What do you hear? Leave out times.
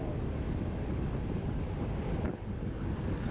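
Wind rushing over the microphone of a camera on a moving road bike, with road traffic underneath.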